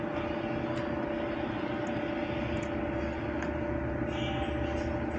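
Steady mechanical hum of workshop machinery, an even drone with two steady tones in it and a few faint clicks.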